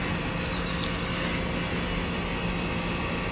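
Steady hum and hiss of background noise, with a constant low tone running under it and no distinct events.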